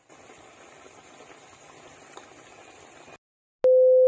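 Crabs and shrimp in sauce bubbling in a wok, a steady hiss that cuts off about three seconds in. After a brief silence comes a loud, steady, single-pitched test-card beep lasting about a second.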